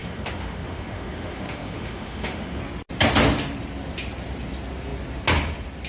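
Steady low rumble and hiss of a street food stall, with three short sharp noises, the loudest about three seconds in; the sound breaks off for an instant just before it.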